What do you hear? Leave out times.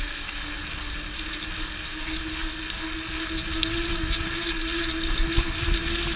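Bicycle riding on a paved path.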